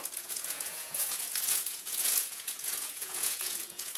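Clear plastic bag crinkling and rustling in a run of irregular crackles as the radio transmitter wrapped in it is handled and lifted out of its styrofoam packaging tray.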